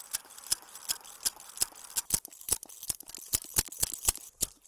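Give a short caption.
Small hand air pump being stroked to pressurise the steam motorcycle's kerosene tanks so the fuel flows to the burner under pressure.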